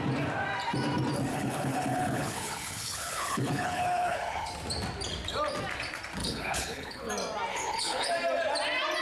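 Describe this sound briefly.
Basketball game in a sports hall: the ball being dribbled on the hardwood floor in an even beat, with players and spectators shouting.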